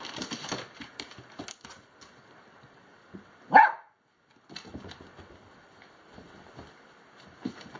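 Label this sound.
dog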